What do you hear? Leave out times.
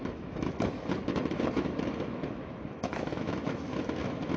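Many fireworks and firecrackers going off at once across a city: a loud, continuous crackling and popping with many sharp bangs.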